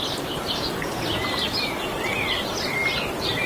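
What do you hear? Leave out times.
A busy background chorus of small birds: many short, high-pitched chirps overlapping without a break, with a few lower whistled notes now and then, over a faint outdoor hiss.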